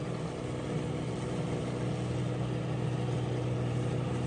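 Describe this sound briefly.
New Holland tracked combine harvester running steadily as it cuts rice, a constant engine and machinery hum that grows louder as the machine comes closer.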